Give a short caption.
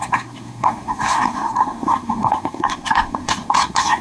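Kittens moving about and playing close to the microphone: scattered light taps, clicks and scuffs.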